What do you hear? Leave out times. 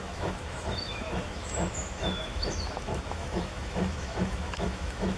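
Distant steam locomotive working a train, its exhaust beating in a steady rhythm of chuffs.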